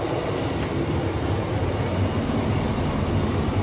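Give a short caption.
A train rumbling, growing steadily louder as it draws near, with a steady low hum under a wide rushing noise.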